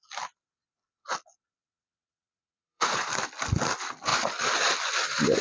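Plastic courier bag being cut and torn open: two brief faint sounds in the first second and a half, then loud continuous crinkling and rustling of plastic from about three seconds in.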